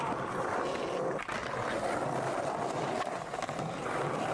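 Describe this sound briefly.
Skateboard wheels rolling over stone paving tiles with a steady rolling noise, broken several times by sharp clacks of the board.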